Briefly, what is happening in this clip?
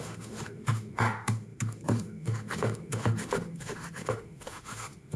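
Cobek mortar and ulekan pestle grinding a wet sambal of chilies, tomatoes, shallots and shrimp paste: quick, irregular knocks and scrapes of the pestle against the mortar, with squishing of the crushed mash.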